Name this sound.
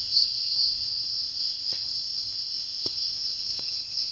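junglefowl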